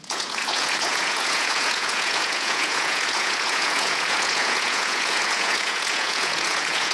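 A chamber full of people applauding, breaking out just after the start and staying loud and even throughout.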